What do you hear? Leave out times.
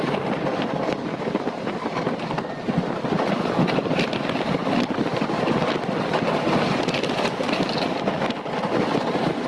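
Wooden roller coaster train on Millennium Flyer trains, first clattering steadily as it climbs the lift hill with rapid anti-rollback clicking.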